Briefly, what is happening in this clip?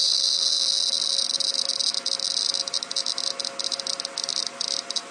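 bGeigie Nano Geiger counter clicking so fast against a highly radioactive autunite (uranium ore) sample that the clicks merge into a steady, high buzz. This is tens of thousands of counts a minute.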